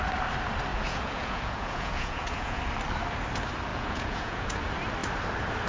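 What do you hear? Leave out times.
Street ambience of road traffic going by alongside, a steady rumble of cars.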